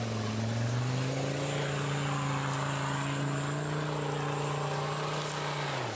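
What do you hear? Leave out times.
Jeep Grand Cherokee engine revving in repeated surges as it drives through deep mud ruts, rising and falling in pitch and growing louder as it comes closer.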